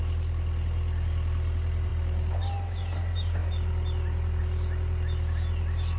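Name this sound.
excavator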